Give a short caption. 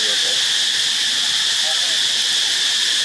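A steady, unbroken chorus of insects: an even, high shrill hum without pauses.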